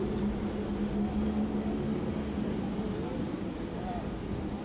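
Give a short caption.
Steady city street traffic.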